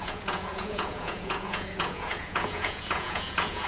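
Flat wooden spatula stirring and scraping thick ash gourd halwa around a non-stick pan, in quick strokes about three or four a second. The halwa has cooked down to the stage where it gathers on the spatula and comes away from the pan without sticking.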